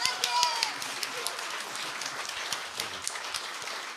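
Audience applause: many hands clapping in a dense, steady patter, with a brief voice from the room about half a second in.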